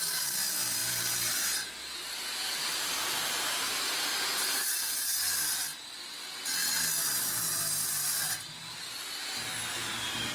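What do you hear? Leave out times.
Angle grinder with a 7-inch Makita disc cutting chases into a brick wall to mark out electrical boxes: a loud, high-pitched grinding noise in about six passes, each broken off briefly as the disc comes out of the brick and the motor runs free.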